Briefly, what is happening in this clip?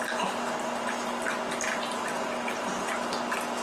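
Pug licking and smacking its lips, its mouth wet from watermelon: small irregular wet clicks.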